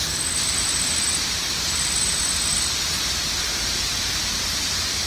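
Steady, even rushing background noise of the forest, with a thin high-pitched whine sounding twice, each time for about a second, in the first half.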